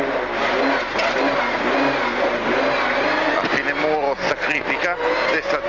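Mitsubishi Lancer Evolution rally car's turbocharged four-cylinder engine accelerating hard out of a left hairpin, heard from inside the cabin, its revs rising over the first few seconds.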